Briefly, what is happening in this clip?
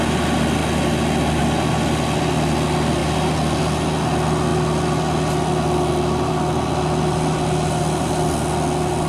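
Kubota diesel engine of a homemade tracked rotary tiller running steadily while tilling a muddy rice paddy. It runs very evenly and strongly.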